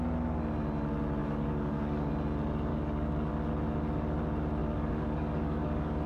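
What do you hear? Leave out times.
Paramotor engine and propeller running steadily in flight, heard from the pilot's seat.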